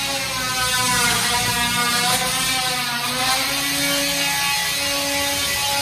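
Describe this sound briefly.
Cordless drill-driver motor whining as it works at a wall switch box.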